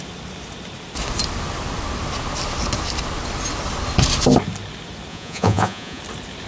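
Handling noise from a steel ratchet body and its small parts being worked by hand during greasing: a soft rustle with a few light metallic clicks and knocks, the loudest two about four and a half seconds in and another pair near six seconds.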